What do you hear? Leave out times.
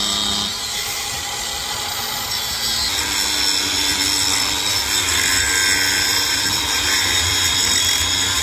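Angle grinder running steadily and cutting into the metal nose cone of a starter motor to trim away the part that fouls the ring gear. Its tone shifts several times as the disc bites and eases off.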